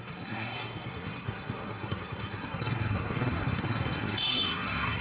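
A motorbike engine running close by on the street, growing louder about three seconds in, with a brief high-pitched squeak near the end.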